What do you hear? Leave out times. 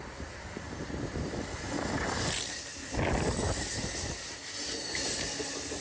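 Bilevel passenger train running past close by on a curve, the steel wheels rumbling and clacking over the track.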